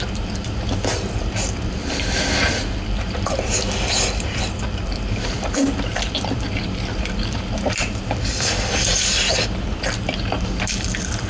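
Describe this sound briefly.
A person eating crispy baked chicken wings: intermittent bites and chewing, and meat pulled from the bone.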